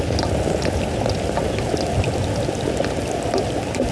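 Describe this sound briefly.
Steady outdoor ambience of water dripping and pattering, with many small scattered ticks over a dense low background.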